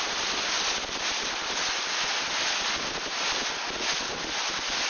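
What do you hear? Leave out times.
Steady wind buffeting the microphone on the deck of a moving boat, with water rushing along the hull.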